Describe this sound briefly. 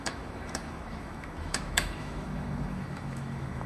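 Scattered small metallic clicks and taps as a motorcycle exhaust clamp and its bracket are handled and lined up against the silencer by hand.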